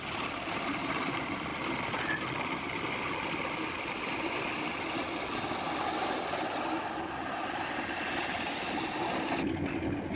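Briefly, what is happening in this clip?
Wood lathe running while a hand-held turning chisel cuts into a spinning areca-root blank, a steady whirring and scraping.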